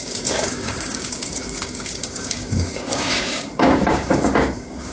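A frying pan set down on a gas hob's metal grate with a clatter about four seconds in, followed by a few quick knocks of the pan and spatula.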